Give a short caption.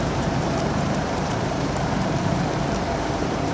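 Steady street traffic noise on wet roads: an even hiss and hum of passing vehicles with a faint steady tone running through it.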